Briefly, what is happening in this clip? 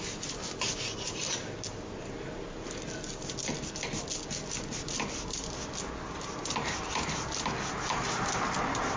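A kitchen knife slicing through a stack of tortillas on a counter: faint, irregular crisp clicks and scrapes as the blade saws through the layers.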